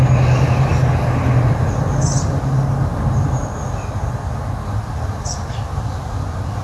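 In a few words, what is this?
honey bee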